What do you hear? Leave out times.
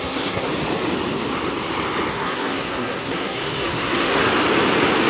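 Small ocean waves breaking and washing up onto a sandy beach, a rushing hiss that swells and fades several times.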